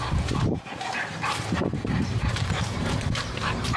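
A muzzled pit bull on a leash walking up close over concrete, making a string of short, irregular sounds of steps and breathing.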